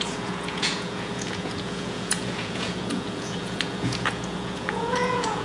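A kitten eating wet cat food from a bowl: small wet smacking and chewing clicks throughout, with one short rising-and-falling mew near the end.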